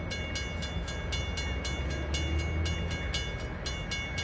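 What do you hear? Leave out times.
A diesel-hauled oil tank train rumbling away along the track.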